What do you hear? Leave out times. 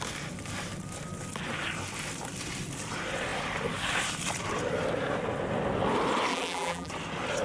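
Hands crumbling and squeezing wet red dirt lumps in a bowl of muddy water: gritty crumbling, squelching and sloshing.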